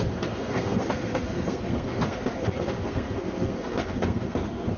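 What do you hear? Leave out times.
A steam-hauled train running, heard from an open carriage window just behind the locomotive: a steady rumble with wheels clicking over the rail joints, as A1 Peppercorn Pacific 60163 Tornado works the train with steam blowing back along the coaches.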